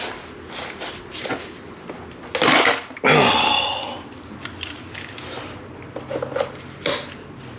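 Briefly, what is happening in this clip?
Old valve cover gasket being picked and pried out of a VW VR6 valve cover's groove.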